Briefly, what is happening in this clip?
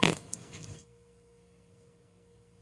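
Plastic pop tubes being stretched, bent and squeezed by hand, their corrugated ribs snapping open and shut in rapid, irregular clicks and crackles. The clicking stops abruptly late on, leaving only a faint steady hum.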